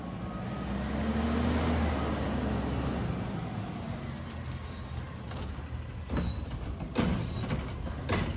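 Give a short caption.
Front-loader garbage truck collecting recycling carts: the diesel engine rises as it pulls up.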